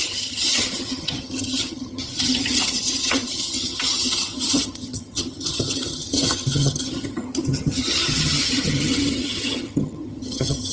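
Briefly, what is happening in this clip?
Plastic pry pick scraping along the seam between a phone's plastic back cover and its frame, tearing through the heat-softened adhesive underneath, with many small clicks; faint.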